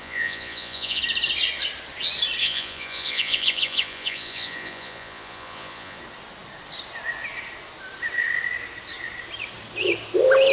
Court-St.-Étienne, Belgique - Dog drinking
Emeline put water in a fountain, in aim the birds can drink. Ten minuts after, there's only a small problem. Bingo the dog finds this very enjoyable, so he drinks everything. A few time after, a tit land on the recorder. A seed is taken and in a wings rustling, it goes back to the trees.